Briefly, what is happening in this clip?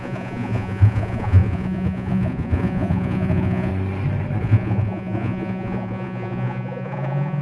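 Maserati A6GCS/53's 2-litre straight-six racing engine accelerating hard as the car drives past.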